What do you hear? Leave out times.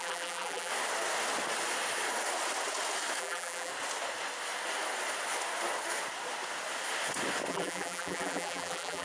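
Steady wind rushing over the microphone.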